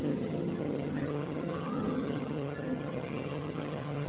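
Street traffic: motorcycle and car engines running as they pass. A nearby engine's steady drone fades out about a second in.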